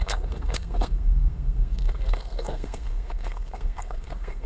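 A person chewing a mouthful of Subway sandwich close to the microphone: irregular wet clicks and soft crunches from the bread and lettuce, several a second.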